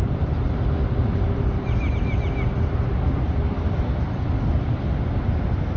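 Steady low outdoor rumble, with a short run of four or five quick high bird chirps about one and a half seconds in.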